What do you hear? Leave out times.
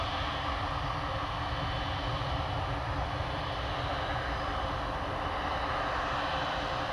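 Airbus A320's twin IAE V2500 turbofans at takeoff power through the takeoff roll and climb-out: a loud, steady jet rumble with a whine on top.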